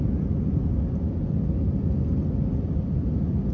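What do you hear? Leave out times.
Steady low rumble of cabin noise inside an Airbus A319 with IAE V2500 engines, heard from a seat behind the wing, with a faint steady hum above it.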